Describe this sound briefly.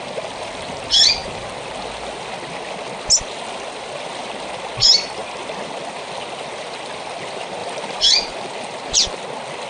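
Double-collared seedeater (coleiro) calling.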